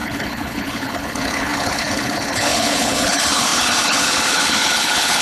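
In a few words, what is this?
drill press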